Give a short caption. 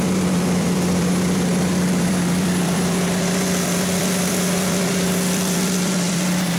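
Cummins NT855-G6 diesel generator set, a 14-litre inline-six, running at constant speed with a steady low hum.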